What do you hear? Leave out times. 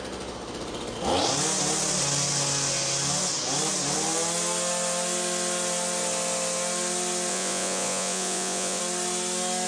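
Echo SRM-2620 string trimmer's two-stroke engine being revved.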